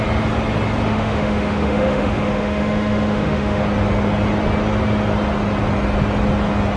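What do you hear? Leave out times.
A steady low mechanical hum over a constant rumble.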